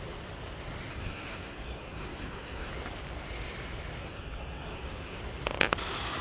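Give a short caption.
Steady hiss of running water from a small stream feeding a pond.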